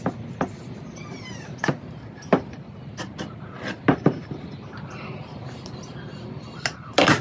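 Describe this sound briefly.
Pine timber pieces handled and set down on a plywood workbench: scattered light wooden knocks and clicks.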